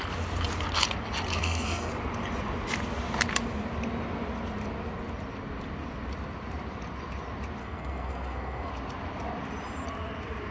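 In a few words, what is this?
traffic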